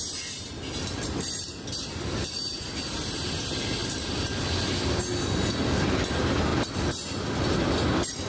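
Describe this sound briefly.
Freight train of tank cars, covered hoppers and boxcars rolling past.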